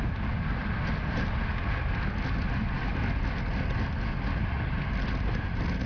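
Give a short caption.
Steady rush of wind over a bike-mounted action camera's microphone, mixed with road-bike tyres rolling on coarse asphalt, as the bike speeds up to about 49 km/h.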